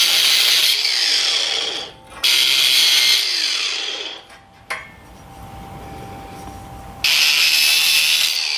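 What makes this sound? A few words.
angle grinder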